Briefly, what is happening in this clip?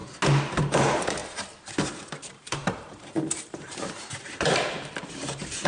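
Chevy Cavalier's plastic windshield cowl panel being worked loose and lifted up over the wiper shaft: a series of irregular knocks, thunks and plastic clatters.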